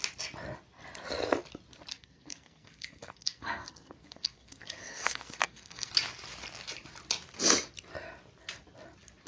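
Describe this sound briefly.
Close-miked eating of crab seblak, a spicy noodle soup: wet slurping of noodles and broth, chewing and crunching, in irregular bursts.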